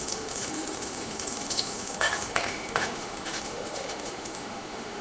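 Cashews frying in hot ghee in a metal kadai, a steady crackling sizzle that eases off near the end. A metal spatula stirs them and knocks against the pan twice around the middle.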